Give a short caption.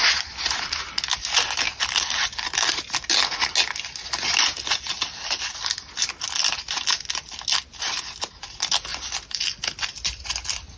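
Thin printed collage paper being torn by hand and handled.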